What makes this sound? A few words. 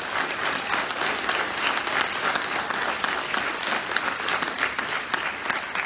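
applause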